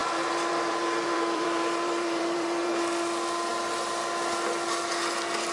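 Vacuum cleaner running steadily at full speed with a constant whine, its hose sucking dirt and rust out of a gas furnace's heat exchanger chambers.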